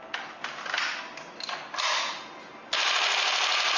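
Magazine change on a WE G39C gas blowback airsoft rifle, a run of clicks and clacks as the gun is handled and reloaded, then about three seconds in a sudden full-auto burst of rapid gas blowback shots that carries on past the end.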